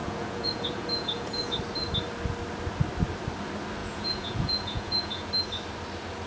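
Freight train hauled by a 2TE116UD diesel locomotive receding into the distance: a steady low rumble and hum, with a few dull thumps near the middle. A small songbird sings a short phrase of alternating high notes twice.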